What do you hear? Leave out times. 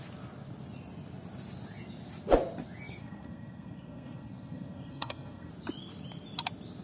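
Many small birds chirping over a steady outdoor hiss.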